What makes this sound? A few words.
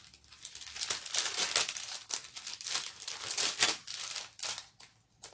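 plastic bag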